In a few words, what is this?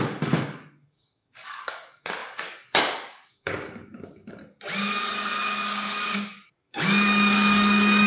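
impact driver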